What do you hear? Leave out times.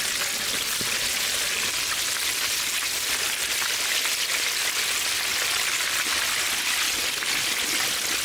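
Whole chickens deep-frying in hot oil in a cast-iron cauldron: a steady, dense sizzling hiss.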